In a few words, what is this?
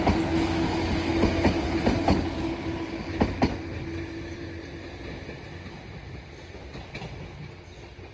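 train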